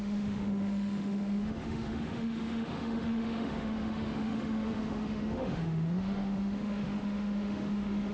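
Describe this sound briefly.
Jet ski engine running steadily at speed.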